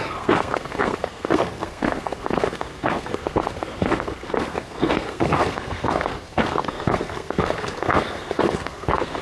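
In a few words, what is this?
footsteps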